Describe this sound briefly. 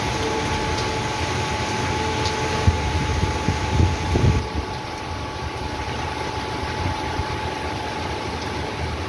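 Steady rain falling on a flooded street and splashing into puddles, over a steady mechanical hum.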